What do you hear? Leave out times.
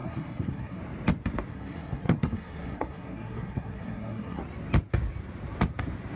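Aerial fireworks shells bursting.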